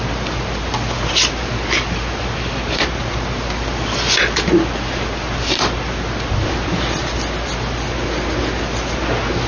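Tarot cards being drawn from the deck and laid down one at a time on a velvet tablecloth. There are about four sharp card snaps, roughly a second and a half apart, then a faint papery rustle about seven seconds in.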